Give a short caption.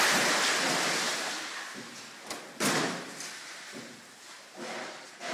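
A staged pyrotechnic explosion on a film set.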